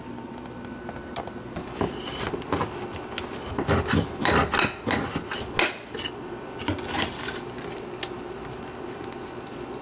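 Knife cutting through the crisp pastry layers of a Napoleon cake and scraping and knocking on the glass plate beneath: a run of sharp crunches and clicks lasting about six seconds, loudest about halfway through, then dying down.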